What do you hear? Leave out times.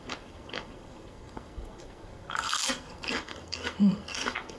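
Close-miked eating: chewing and crunching of green papaya salad and rice noodles, with many small wet mouth clicks.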